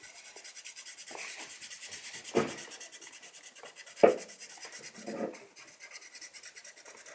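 Felt-tip marker scribbling on paper, quick even back-and-forth strokes at about seven a second as an area is filled in with colour, with two soft knocks of the pen or hand against the page.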